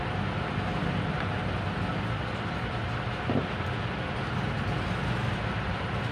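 An engine running steadily with a low, even rumble, and a single knock about three and a half seconds in.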